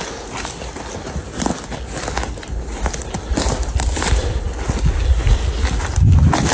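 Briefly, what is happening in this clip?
Boots of hikers walking over a dry forest floor, an uneven crunch of dirt, pine needles and twigs with rustling of packs and brush, and a few sharper cracks of sticks underfoot.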